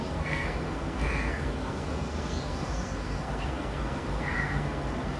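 A bird calling four times in short calls, in two pairs, over a steady low hum.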